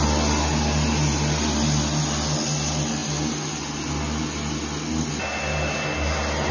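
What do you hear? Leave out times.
Pressure washer running.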